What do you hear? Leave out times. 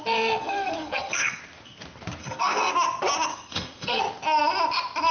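A baby laughing in several bursts of high-pitched giggles.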